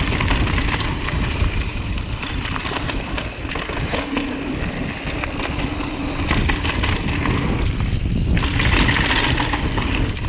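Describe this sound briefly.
Wind buffeting the action camera's microphone over the steady rolling noise of mountain bike tyres on a dirt and gravel trail at speed, with a few brief louder, hissier stretches.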